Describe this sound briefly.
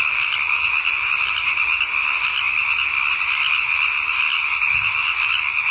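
A dense chorus of frogs calling, many fast pulsing calls overlapping into one steady, unchanging sound.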